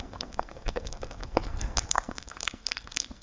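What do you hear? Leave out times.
Wet tongue clicks and mouth sounds made close against a foam-covered handheld recorder's microphone.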